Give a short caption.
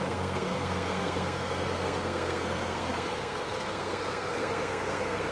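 Single-engine light aircraft's piston engine and propeller, heard from inside the cabin during landing.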